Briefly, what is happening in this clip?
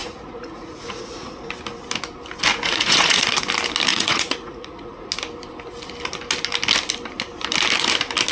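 Crinkling and crackling of a plastic fruit bag being handled and torn open at its top strip.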